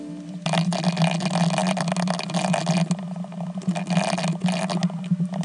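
Fast typing on a MacBook Pro's laptop keyboard: many quick, irregular key clicks that start about half a second in, over a steady low hum.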